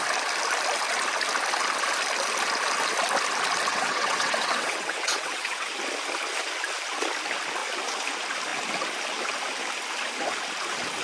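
Shallow mountain stream running over stones, a steady rush of water. Near the end, water poured from a metal jug splashes over a fish being rinsed on a rock.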